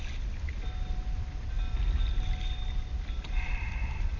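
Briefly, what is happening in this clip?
Wind and choppy water around a kayak, a steady low rumble.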